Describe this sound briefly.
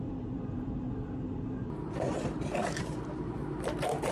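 Tableware and a paper instant-ramen cup being handled and set down on a wooden tray.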